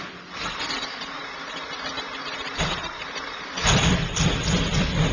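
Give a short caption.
Porsche 917's air-cooled flat-twelve racing engine being cranked over.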